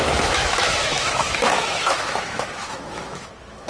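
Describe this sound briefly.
Skateboard wheels rolling over pavement, with the board scraping along a concrete bench ledge and sharp clacks of the tail popping and the board landing.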